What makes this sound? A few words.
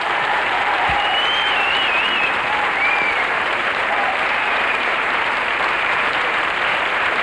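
audience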